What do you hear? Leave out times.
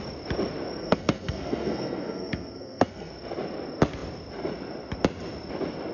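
Fireworks display.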